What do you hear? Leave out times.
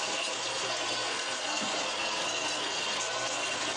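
Electric coffee grinder running, grinding beans into a metal dosing cup with a steady mechanical whir.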